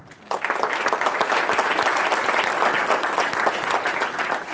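Audience applauding, a dense patter of many hands clapping that starts about half a second in and fades out near the end.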